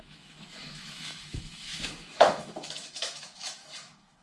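Pug puppy scampering across a wooden floor and rug, its paws pattering in light scattered taps. About two seconds in there is one sharp, short, loud sound.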